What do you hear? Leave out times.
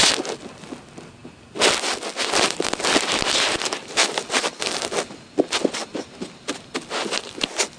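Rustling, scraping handling noise from a phone camera being moved and rubbed close to its microphone over carpet.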